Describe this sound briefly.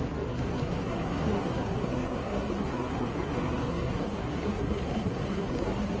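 Hanta MS-40BIT truck-mounted anti-freeze spreader running on its Hino truck, with the conveyor drum and its drive chains turning: a steady, even mechanical drone of diesel engine and spreader drive.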